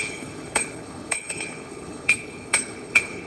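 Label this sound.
hammer and anvil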